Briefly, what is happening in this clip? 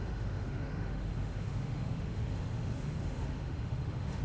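Steady city traffic: vehicle engines running and passing in a continuous low rumble.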